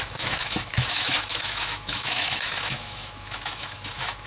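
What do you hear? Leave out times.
Paper flowers rustling and crinkling as hands arrange them and push pins through them into a foam wreath, with many irregular small clicks and taps. The handling comes in busier spells.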